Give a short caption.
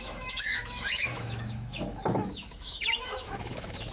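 A mixed group of small pet parrots (cockatiels, lovebirds and budgerigars) calling in clusters of short, sharp, high-pitched chirps, with wings flapping as birds flutter and fly about.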